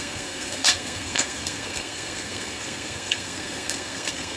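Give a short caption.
Fresh leafy greens being picked and snapped off their stems by hand: irregular crisp snaps and clicks, with short rustles of the leaves.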